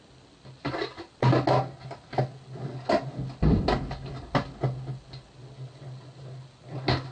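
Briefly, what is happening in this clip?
Skateboard clattering on a concrete floor during flip-trick attempts.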